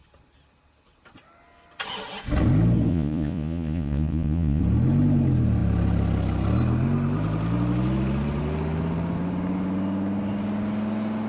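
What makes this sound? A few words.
car engine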